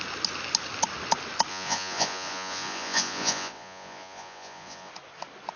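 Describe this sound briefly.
Wooden pestle pounding chillies in a small clay mortar.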